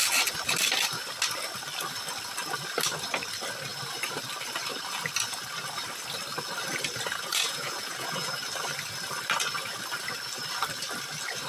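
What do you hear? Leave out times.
A blade cutting into bamboo.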